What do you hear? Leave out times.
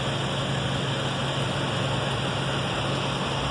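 A steady low machine hum over a broad even hiss.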